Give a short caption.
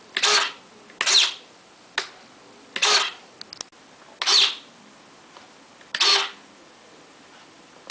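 Small RC servo buzzing in short bursts, about a dozen times at uneven spacing, each burst a quick move of the servo swinging the plane's leading- and trailing-edge flaps together through the linkage.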